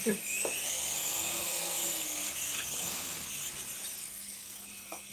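Syma S107H toy RC helicopter's small electric motors and counter-rotating coaxial rotors whirring with a high, wavering whine. The sound eases off after about four seconds, when the helicopter is caught in the hand, with a few light ticks.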